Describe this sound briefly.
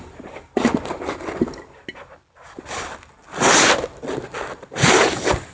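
Close-up handling noise: irregular crackling, scraping and tapping.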